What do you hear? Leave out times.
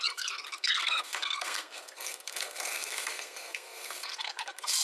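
Sped-up workshop sounds of tools and engine parts being fitted back together: rapid irregular clicks, scrapes and chirpy squeaks.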